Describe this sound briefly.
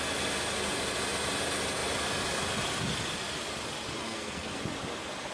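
Kia Sorento's 2.4-litre inline-four engine idling steadily.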